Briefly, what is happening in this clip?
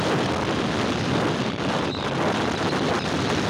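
Steady wind noise buffeting the microphone on a moving motorcycle, mixed with vehicle and road noise.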